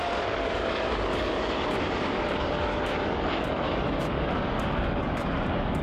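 Boeing 747-8F freighter's four GEnx-2B turbofans at takeoff power as the jet lifts off and climbs away: a steady, loud jet roar with one engine tone slowly falling in pitch.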